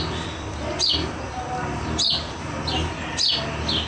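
A songbird calling: four sharp, short downward chirps about a second apart, with fainter lower chirps between them.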